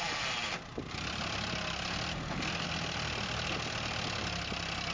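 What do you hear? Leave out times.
Sonalika tractor's diesel engine running under heavy load as the tractor struggles to pull a trolley loaded with potato sacks through soft soil, its rear wheels spinning and digging in. The engine runs steadily.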